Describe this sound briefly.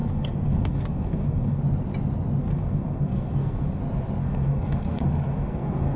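Steady low drone of a car's engine and tyres at slow driving speed, heard from inside the cabin.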